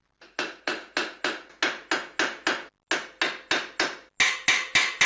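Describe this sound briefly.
Small hammer peening a rivet on a steel great helm.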